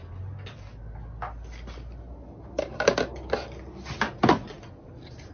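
Hard plastic toy-kitchen pieces knocking and clacking as they are handled and fitted onto a plastic play sink, with a cluster of sharp knocks about three seconds in and the loudest a little after four seconds.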